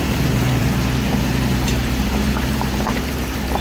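Mustard-paste fish gravy boiling in a kadai, bubbling with small scattered pops over a steady low hum.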